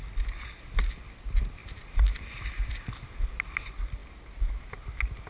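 Wind buffeting the microphone in uneven low gusts, with a few sharp clicks and knocks from gear being handled, two close together near the middle and one more a little over a second later.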